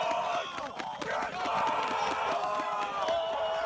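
A high school football team shouting and chanting together in a pregame hype line, loud overlapping yells held on long vowels, with a quick run of sharp hand slaps as players pass through the line.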